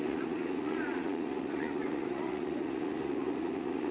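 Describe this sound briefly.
Drag-racing motorcycle engines running steadily while staged at the starting line, a loud even drone that holds the same pitch throughout with no launch.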